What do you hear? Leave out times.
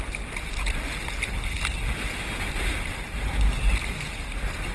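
Water splashing and sloshing around a sea kayak's hull as it is paddled through light chop, with irregular gusts of wind rumbling on the microphone.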